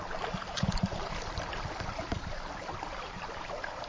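Stream water rippling and splashing, with scattered light knocks and a sharp click a little under a second in. The sound is louder in the first second or so, then settles to a steadier, quieter wash.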